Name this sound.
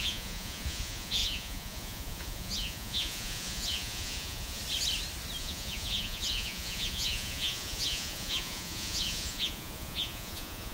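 bird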